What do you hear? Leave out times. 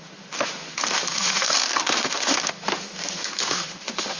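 Hands rummaging through plastic-bagged medical supplies, including packaged oxygen masks, in a storage drawer. The plastic packaging crinkles and rustles, with a few sharp clicks and knocks.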